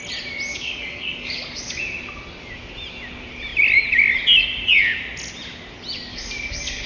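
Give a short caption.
Caged pet birds chirping and chattering.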